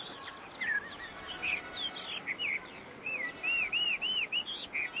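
A songbird calling in short whistled chirps, turning in the second half into a quick run of arching, rise-and-fall notes, over a steady faint background hiss.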